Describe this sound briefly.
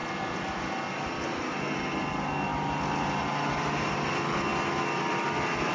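Pneumatic rice-husk conveyor running.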